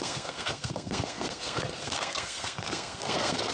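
Cardboard shipping box being handled and tipped: irregular knocks and scrapes of the cardboard, with a longer rustle of plastic bubble wrap near the end as the wrapped contents slide out.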